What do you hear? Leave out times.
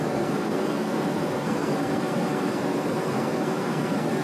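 Komori Lithrone LS 529+C sheetfed offset press, five printing units plus coater, running: a steady, even mechanical noise with a few faint steady tones in it.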